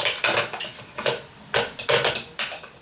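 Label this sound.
spoon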